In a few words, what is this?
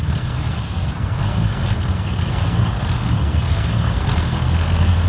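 truck engine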